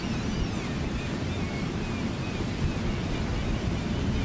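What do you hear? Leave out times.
Steady rushing of river rapids, an even, continuous water noise heaviest in the low range, with faint high chirps scattered over it.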